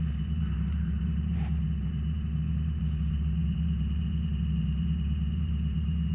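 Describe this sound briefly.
Ford E-350's 7.3-litre Power Stroke V8 turbodiesel, fitted with a Holset HX50 turbo and dual 5-inch exhaust, idling steadily with no revving.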